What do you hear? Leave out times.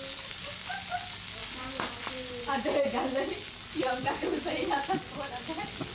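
Food sizzling and frying in a pan over a wood fire while it is stirred: a steady hiss, with short pitched sounds scattered over it.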